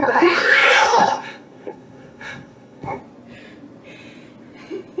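A baby's long, high-pitched squeal of laughter a moment in, lasting over a second, followed by a few short, faint baby sounds.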